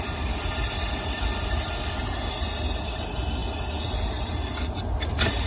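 The shaft of an old HC21ZE121A furnace draft inducer motor spinning, its bearings rubbing with a steady, rasping noise, a sign that they are drying out. A couple of light clicks come about five seconds in.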